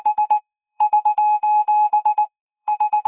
Sound effects > Other mechanisms, engines, machines
Morse Code SOS
This sound was created by Vital to mimic old equipment receiving an SOS distress signal, so it contains some white noise. 这个声音是使用Vital制作的，用于模仿老旧设备接收SOS求教信号，所以有一些白噪音,你可以直接下载而无需任何顾虑。